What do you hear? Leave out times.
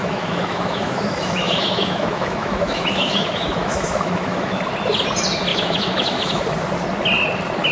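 Shallow stream running over low rock ledges in small cascades, a steady rush of water, with wild birds singing and calling over it.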